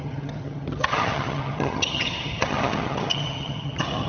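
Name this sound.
badminton play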